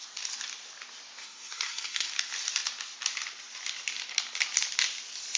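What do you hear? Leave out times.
A sheet of paper rustling and crinkling as a child's hands fold it and press down the creases, with many quick crackles and taps against the surface underneath.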